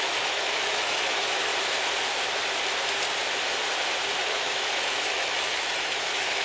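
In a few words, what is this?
model train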